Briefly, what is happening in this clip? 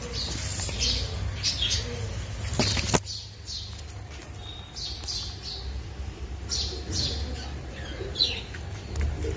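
Small birds chirping and tweeting in short, repeated calls, over a steady low rumble on the microphone.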